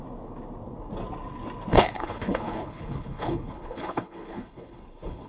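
A car crashing into the highway barrier and rolling over, heard from a following car: a loud crash about one and a half seconds in, then a run of bangs and clattering as it tips onto its roof and debris scatters, over steady road noise.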